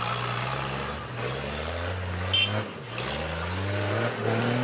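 Off-road 4x4's engine revving under load, its pitch climbing, dropping back and climbing again about four times as the driver works the throttle for traction.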